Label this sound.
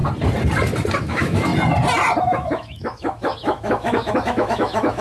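chicken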